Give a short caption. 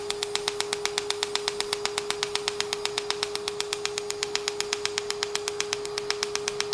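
Er:YAG laser handpiece of an MCL31 Dermablate firing fractional pulses onto facial skin.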